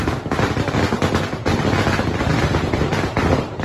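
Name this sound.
firecrackers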